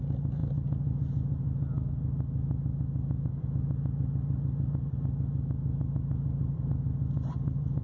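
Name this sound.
car engine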